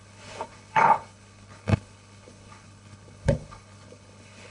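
Kitchen cookware knocking while the butter and oil are set to heat: a sharp, briefly ringing clank about a second in and a duller thud about two and a half seconds later, over a faint steady hum.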